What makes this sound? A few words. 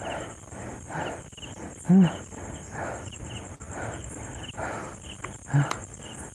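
breathing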